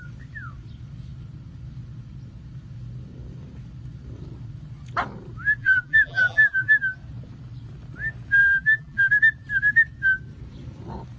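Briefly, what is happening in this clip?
Tibetan mastiff puppies whining: a string of high, falling whines.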